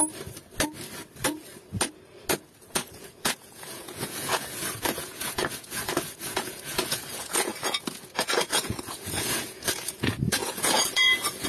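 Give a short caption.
Hammer blows on a ribbed steel bar used as a chisel, chipping gold-bearing ore out of the rock vein.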